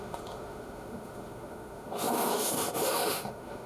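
Close-miked eating: faint chewing and small mouth clicks, then a little over two seconds in three loud, rough rushes of breath-like noise in quick succession.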